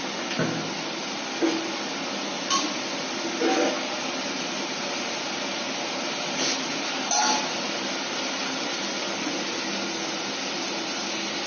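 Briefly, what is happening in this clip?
Steel kitchen utensils clinking and clanking against a pressure cooker and bowl during cooking: about eight short sharp knocks.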